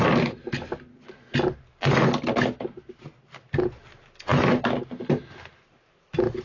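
Hand-squeezed staple gun firing staples through carpet into a pine pad: a series of sharp thunks, the four loudest about two seconds apart, with a few lighter knocks between.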